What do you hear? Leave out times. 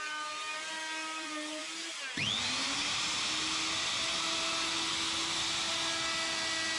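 Makita plunge router running as it routes a rebate into the timber benchtop, its whine wavering slightly under load.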